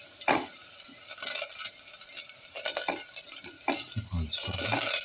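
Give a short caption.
Shallots sautéing in hot oil in a metal pan: a steady sizzle under frequent scrapes and taps of a spatula stirring against the pan.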